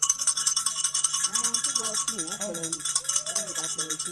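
A small metal bell rung rapidly and without a break, a dense ringing jangle that starts at once, with several voices singing over it.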